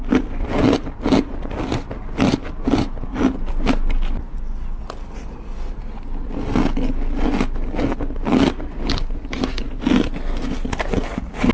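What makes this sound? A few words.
ice crunching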